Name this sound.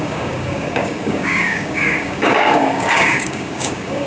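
crow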